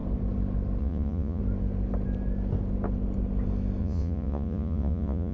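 Boat engine running steadily with a low, even hum, with a few light clicks and taps over it.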